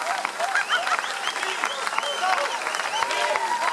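Audience applauding, many hands clapping steadily, with voices calling out from the crowd over it.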